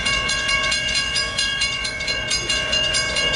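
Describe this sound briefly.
Railroad grade-crossing warning bell ringing with rapid, even strikes, its ringing tones held steady between strikes.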